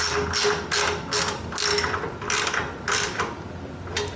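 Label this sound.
ratchet wrench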